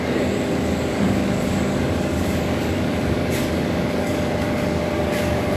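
Hydraulic press's electric motor and pump running with a steady hum, joined by a few brief hisses in the second half.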